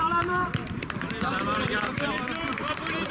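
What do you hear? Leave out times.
Children's voices calling and shouting over one another on a football pitch, with scattered sharp knocks.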